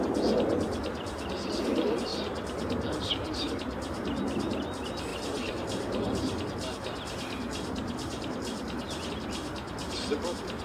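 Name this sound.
bird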